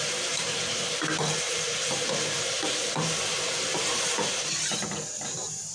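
A steel ladle stirring milky sago payasam in a steel pot, with a few short knocks and scrapes of metal on metal at uneven intervals over a steady hiss. The stirring dissolves freshly added sugar into the hot milk.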